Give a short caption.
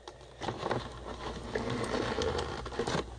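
Doll packaging being handled as the doll is worked out of its box.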